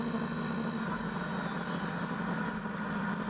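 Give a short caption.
Motorcycle engine running steadily at highway cruising speed, with wind and road noise.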